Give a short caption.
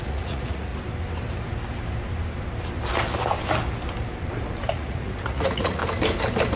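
Sewing machine stitching seams through fabric in runs, a rapid even needle rhythm over a steady motor hum.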